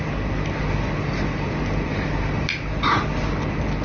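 Eating sounds from chewing and sucking on a piece of shellfish in chili sauce: mostly a steady background hiss, with a sharp click about two and a half seconds in and a short mouth sound just after it.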